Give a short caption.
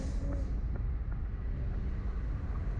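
BMW 335i's N54 3.0 L inline-six, converted to an ON3 single-turbo setup, heard from inside the cabin while accelerating.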